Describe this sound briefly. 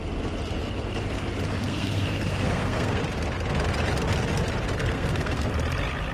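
Tank engines rumbling, with tracks squealing and clanking as the armour advances.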